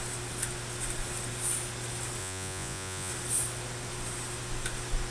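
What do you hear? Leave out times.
Light handling sounds: soft clicks and short rustles of plastic sheeting as the model's fuselage parts are pressed and held together.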